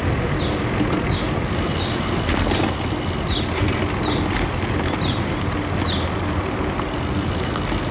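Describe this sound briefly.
Steady rumble of riding a bicycle along a trail: tyres rolling and wind on the microphone, with scattered ticks and clicks.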